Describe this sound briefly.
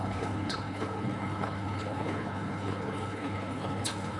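Eating sounds: chewing and small, irregular mouth and hand clicks as fried fish, green beans and rice are eaten by hand.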